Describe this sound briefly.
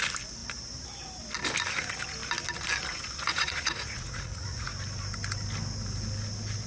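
Dried red chillies rinsed by hand in water in a shallow terracotta plate: splashes, drips and the rustle of the chillies being swished and squeezed.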